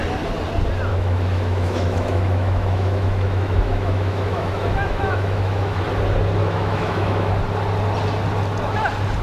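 A steady low hum and rumble runs throughout, with faint short shouts and calls from players on the training pitch now and then.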